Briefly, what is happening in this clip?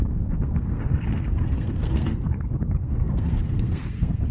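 Mine train roller coaster car running along its steel track, its wheels giving a steady heavy rumble with wind on the microphone.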